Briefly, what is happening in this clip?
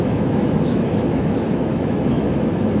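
Steady cabin noise of an Airbus A319 climbing out after takeoff: an even rush of the twin jet engines and airflow, heard from a window seat over the wing, mostly low in pitch.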